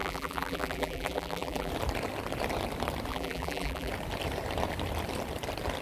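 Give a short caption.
Steady rain falling and pattering on wet pavement and stone, with many small drop ticks.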